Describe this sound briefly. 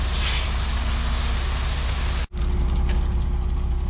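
Concrete mixer truck's diesel engine running steadily under load while its drum turns to discharge concrete down the chute.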